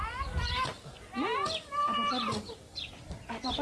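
Two drawn-out vocal calls, the first rising in pitch and the second rising and then falling, followed by short, choppy voice sounds near the end.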